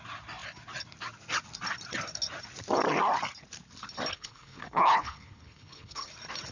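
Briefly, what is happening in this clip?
Two dogs wrestling.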